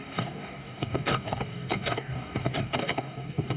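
Metal hand tools clinking and tapping against a car's disc brake caliper as it is taken apart: irregular sharp clicks, three of them louder, spaced about a second apart.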